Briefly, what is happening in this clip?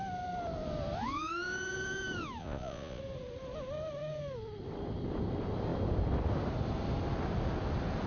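Brushless motors of a 5-inch FPV racing quadcopter (Emax 2205 2300kv) whining.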